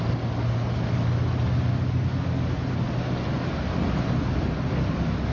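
Steady drone of the engines of many water-pushing machines running together under the bridge, with the river churning where their propellers push the floodwater.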